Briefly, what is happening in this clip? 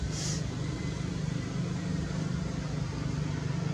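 Steady low engine hum, like a motor vehicle idling, with a couple of faint clicks early on.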